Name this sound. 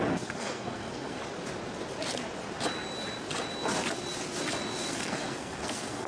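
knife chopping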